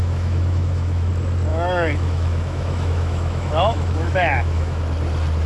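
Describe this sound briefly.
Wind buffeting the microphone aboard an open fishing boat on choppy water.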